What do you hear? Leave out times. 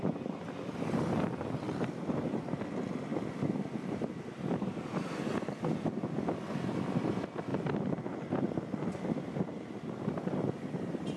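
Wind rushing over the microphone of a moving motorcycle, mixed with the motorcycle's running and road noise.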